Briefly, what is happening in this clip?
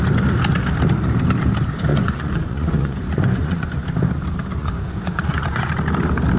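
Focke-Wulf 190 fighter's propeller engine running on the ground as the plane taxis, uneven with scattered pops.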